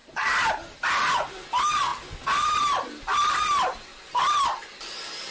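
A person screaming over and over: about six loud, high-pitched screams, each rising and falling in pitch, roughly one a second, followed by a steady hiss near the end.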